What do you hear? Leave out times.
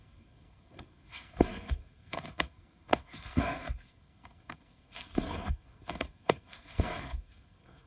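Two strands of cotton embroidery floss being pulled through 14-count Aida cloth with a tapestry needle.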